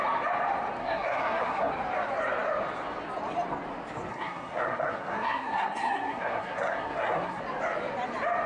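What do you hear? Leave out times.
A dog barking and yipping again and again.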